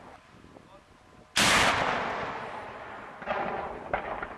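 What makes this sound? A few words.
cannon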